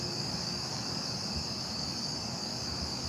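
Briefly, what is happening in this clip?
Steady, high-pitched evening insect chorus in autumn woods, with a few soft knocks now and then.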